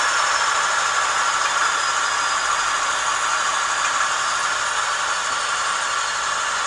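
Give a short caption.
Simulated diesel prime mover of an N scale SC-44 Charger's TCS WoW Sound decoder running steadily through the model's tiny speaker, thin and without bass. It has just been notched down.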